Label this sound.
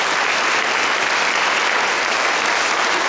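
applause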